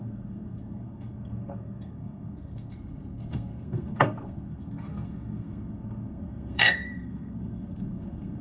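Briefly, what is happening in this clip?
Glassware handled on a kitchen countertop: a few light knocks.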